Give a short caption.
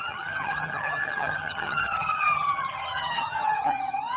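Two emergency vehicle sirens sounding together.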